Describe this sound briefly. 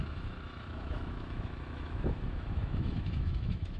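An engine running at a steady idle.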